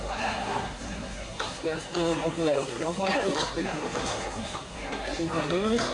København, Denmark - Kebab restaurant
Into the kebab snack restaurant, a lot of young people are discussing and joking. A teenager is phoning just near the microphones, inviting a friend to come to the barbecue.
April 2019